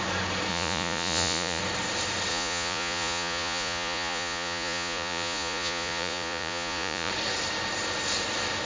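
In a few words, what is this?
engine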